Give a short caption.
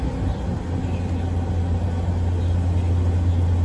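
Nankai 1000 series electric train heard from inside the driver's cab while running.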